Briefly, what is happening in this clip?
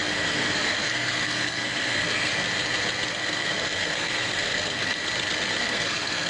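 Homemade belt-driven generator rig running steadily: a continuous mechanical hum with a high steady whine.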